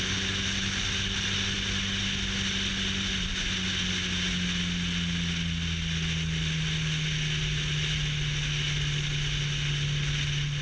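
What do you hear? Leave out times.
Motorcycle engine running at steady freeway cruise, with wind and tyre noise. The engine pitch rises slightly and eases back early on.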